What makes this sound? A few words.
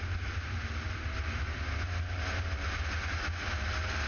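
vehicle engine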